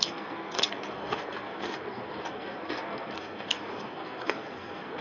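A man eating by hand, chewing and biting into raw cucumber slices, with short crisp clicks and crunches every half second to a second over a steady background hiss.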